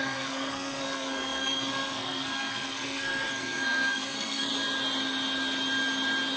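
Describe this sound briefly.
Yellow wet/dry shop vacuum running steadily with a high motor whine, its hose nozzle drawn through alpaca fleece to suck out grit.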